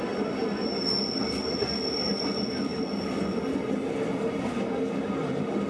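Rhaetian Railway Bernina line train running on its rails, heard from on board: a steady rumble of the wheels and carriage, with a thin, high steel-wheel squeal held from about a second in to about halfway.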